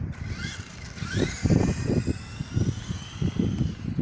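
Revell Control Scorch RC car's electric motor whining and rising in pitch several times as it accelerates, over an irregular low rumbling as it runs across wet asphalt.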